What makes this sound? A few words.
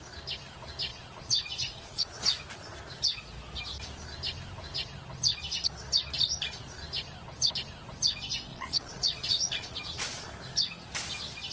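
bird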